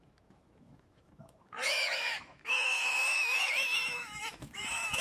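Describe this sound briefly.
Warthog squealing in distress as a lion seizes it at its burrow.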